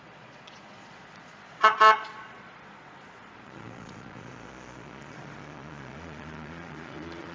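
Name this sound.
vehicle horn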